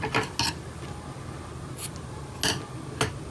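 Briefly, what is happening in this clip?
Small scissors snipping yarn.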